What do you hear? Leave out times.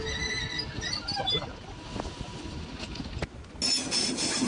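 Train squealing in a station with the general noise of a busy platform.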